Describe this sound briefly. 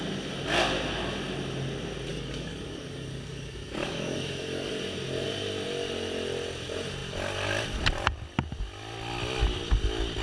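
A small off-road vehicle's engine running and changing revs as it rides through a shallow creek.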